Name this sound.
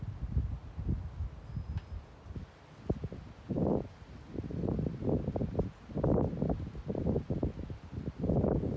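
wind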